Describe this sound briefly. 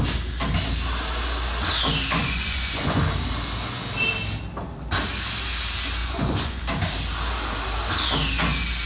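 Moriarty 18 x 24 inch flatbed screen printer cycling, its screen frame and carriage moving with repeated knocks and clunks over a steady hiss.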